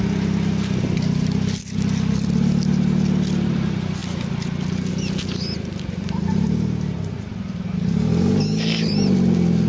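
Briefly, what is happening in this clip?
An engine running steadily, its pitch rising and falling back several times as it revs.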